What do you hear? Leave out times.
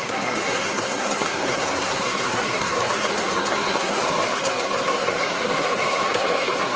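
Mahindra tractor's diesel engine running steadily at a constant speed, with a steady whine over the engine note.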